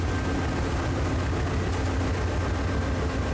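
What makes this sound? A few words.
diesel locomotive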